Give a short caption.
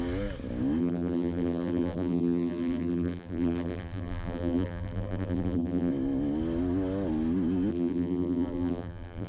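Motocross dirt bike engine heard from on the bike, revving up and falling off over and over as the rider accelerates, shifts and rolls off through the track's turns.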